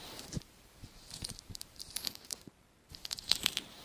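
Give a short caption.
Thick warm wax being spread with a wooden spatula.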